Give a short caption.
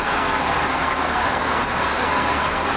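Car driving on a main road: steady tyre and road noise with the engine running underneath.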